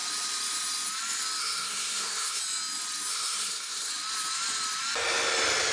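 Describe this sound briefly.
A few small clicks and knocks.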